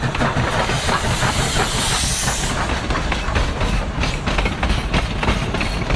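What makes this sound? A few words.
steam train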